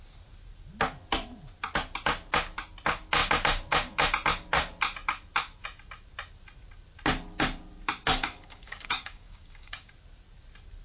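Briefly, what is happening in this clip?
An irregular run of sharp clicks and taps: a few scattered ones.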